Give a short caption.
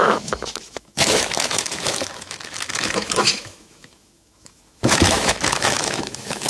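Plastic parts bags from a toy set crinkling and rustling as they are handled, in irregular bursts.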